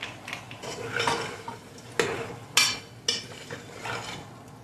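A long-handled spoon stirring chunks of beef in tomato sauce inside an aluminium pressure cooker, scraping and knocking against the pot in irregular strokes.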